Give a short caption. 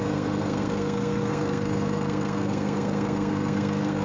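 Lucas model 41 horizontal boring mill running steadily, its spindle-mounted cutter milling the edge of a plywood disc: a constant machine hum under the noise of wood being cut.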